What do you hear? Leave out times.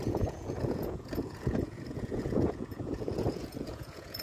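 Wind buffeting the microphone of a moving bicycle, with rumble from the tyres on a paved path, surging irregularly in gusts.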